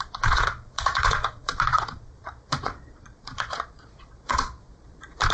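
Typing on a computer keyboard in short bursts of clicking keystrokes, with a lull of about a second and a half after the middle.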